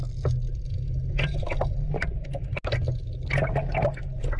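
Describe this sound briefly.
Water sloshing and splashing around a camera held half under the surface: a steady low rumble with frequent sharp, irregular slaps.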